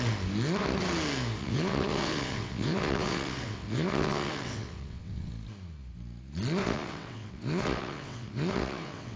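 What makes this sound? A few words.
car engine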